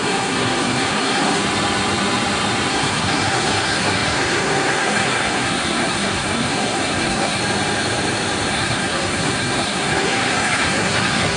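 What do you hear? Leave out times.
LPKF ProtoMat S62 PCB milling machine starting its marking-drill stage.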